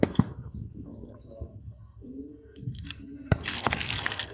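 A few sharp firework bangs in quick succession at the start, then low murmured voices and, near the end, a second-long burst of hissing noise.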